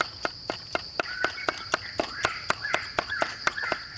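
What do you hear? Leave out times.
Meat cleaver chopping rapidly on a wooden chopping board, mincing grilled meat with herbs.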